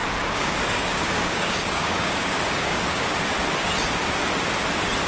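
Steady, even rushing noise of outdoor ambience with no clear events, and a soft low thump just after the start.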